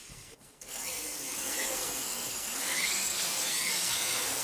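Handheld electric air blower running, blowing dust out of the opened LCD TV's circuit boards. It cuts out sharply just under a second in, then comes back and builds up to a steady rush of air.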